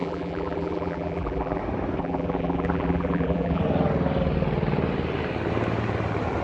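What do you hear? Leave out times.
A formation of military helicopters flying low overhead: a steady, loud rotor chop and engine noise.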